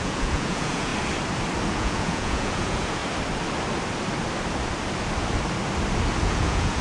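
Steady rush of water from a small woodland waterfall and creek, with a few soft thumps near the start.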